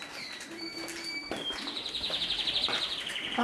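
A small songbird singing: a few short high chirps and falling whistles, then a fast, steady high trill from about one and a half seconds in.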